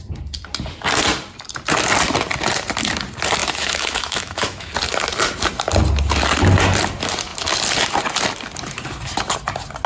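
Plastic packaging crinkling and rustling as it is handled and opened, with a low thump about two-thirds of the way through.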